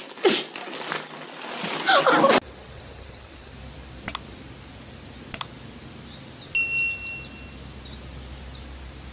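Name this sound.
plastic bag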